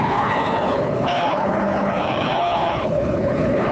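A pen of calves bawling, one long call after another, often overlapping.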